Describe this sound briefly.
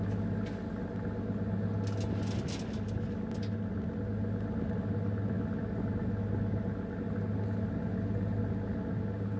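Steady drone of a bunker tanker's diesel engine running while the ship is under way, a deep hum with a constant pitch.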